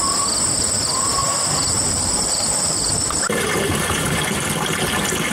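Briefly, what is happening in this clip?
Outdoor ambience led by a steady high chirring of insects, crickets.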